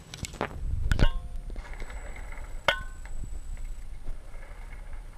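A door being opened and shut: a double knock about a second in with a short metallic ring, and another sharp knock near the middle.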